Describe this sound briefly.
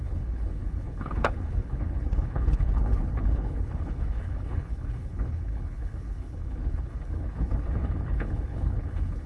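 Quest velomobile rolling over a rough gravel road: a steady low rumble from the tyres and the enclosed shell.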